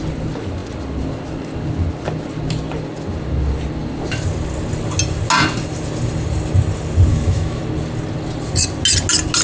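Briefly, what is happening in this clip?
Metal spoons clinking against metal as pizza sauce is scooped and spread on a dough base.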